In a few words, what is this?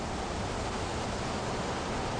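surf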